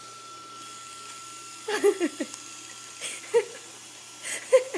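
Robot vacuum running with a steady hum and a thin high whine. Short high vocal squeals or whines come about two seconds in, again around three and a half seconds, and near the end.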